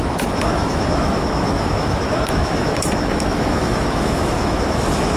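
Insects singing a steady, high chirring note over a low rumble of city traffic, with a few faint clicks.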